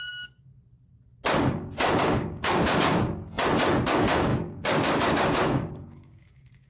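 A shot-timer beep, then a rifle fired in a rapid string of shots that echo in an indoor range. Thin high ringing and small ticks near the end, like spent brass dropping on the floor.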